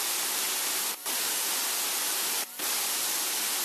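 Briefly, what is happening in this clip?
Electric angle grinder with an abrasive disc cutting into hard river stone, notching the rim of a stone mortar: a loud, steady, gritty hiss.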